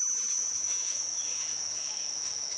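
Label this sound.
insects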